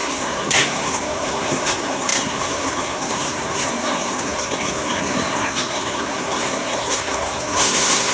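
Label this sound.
dishwasher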